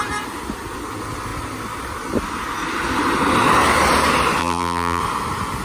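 A short rising siren note at the start, then a Vauxhall Astra police response car driving past at speed, its engine and tyre noise swelling to loudest about three and a half seconds in and fading as it goes away.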